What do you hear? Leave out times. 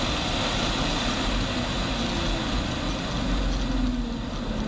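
Tuned Nissan GT-R's twin-turbo V6, heard from inside the cabin, pulling hard on track.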